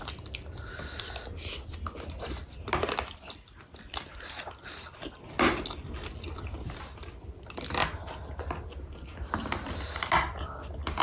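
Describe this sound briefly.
Close-miked eating sounds: chewing and biting, with many short, sharp clinks of metal forks and spoons against ceramic plates.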